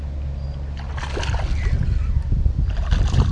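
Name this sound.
fish splashing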